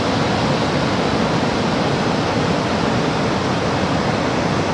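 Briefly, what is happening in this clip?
Ocean surf breaking and washing up a sandy beach, a steady, unbroken rushing noise.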